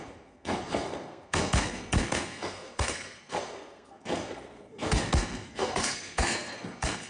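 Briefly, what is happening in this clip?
Pistol-caliber carbine firing rapid strings of shots, many in quick pairs, each shot echoing briefly off the range walls.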